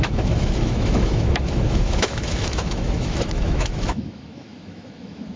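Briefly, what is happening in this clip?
Tornado wind rushing loudly over the microphone with a heavy low rumble, while flying debris pelts the vehicle in many sharp cracks and hits.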